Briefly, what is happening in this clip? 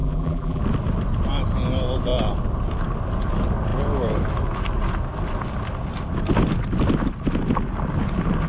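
Steady wind rumble on the microphone with tyres rolling over a gravel trail, recorded from a moving e-bike.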